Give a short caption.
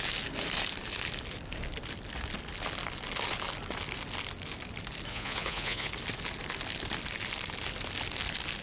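A clear plastic sleeve crinkling and crackling as it is worked off a potted orchid by hand.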